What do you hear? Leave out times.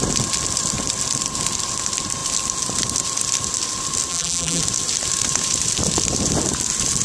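Dry prairie grass burning in a prescribed fire: a dense, steady crackling of the flame front, with wind on the microphone.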